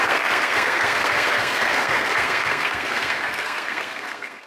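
Audience applauding, a dense steady clapping that fades away in the last second or so and then cuts off abruptly.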